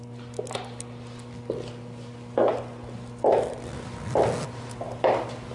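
Heavy knife chopping on a block: a few light taps, then strong, evenly spaced blows about once a second, each with a short ring-out, over a steady low hum.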